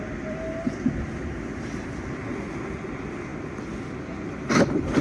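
R188 subway train running at speed, heard from inside the car: a steady low rumble of wheels on rail, with a faint rising whine about half a second in. Near the end the noise turns louder and harsher.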